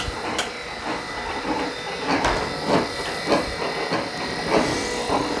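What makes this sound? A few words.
rotating beacon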